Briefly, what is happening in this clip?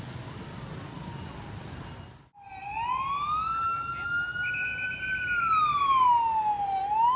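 Street traffic hum.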